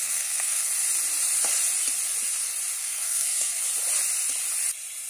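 Potatoes, flat beans and carrots sizzling as they fry in oil in a metal wok, being stirred, with short scrapes and taps of the metal spatula against the pan. The sizzle drops in level near the end.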